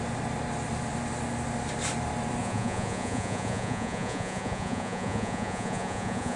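Ice maker machine running with a steady electrical and mechanical hum. There is a brief click about one and a half seconds in.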